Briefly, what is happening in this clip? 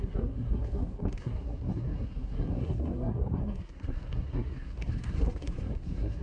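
Mountain bike rolling fast downhill on gravel and packed dirt: a steady rumble of wind on the microphone and tyre noise, with frequent clicks and rattles from the bike over the rough surface.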